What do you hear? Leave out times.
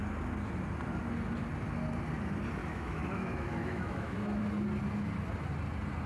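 Mercedes-Benz B200 Turbo's turbocharged four-cylinder engine idling steadily, heard against urban background noise with faint voices.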